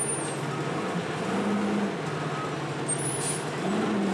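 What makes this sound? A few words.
garbage truck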